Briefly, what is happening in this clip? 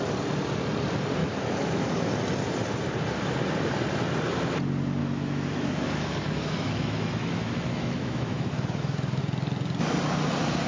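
Street traffic: cars and motorbikes running and passing over a steady road noise.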